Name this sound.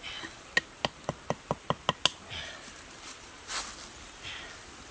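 bamboo knocking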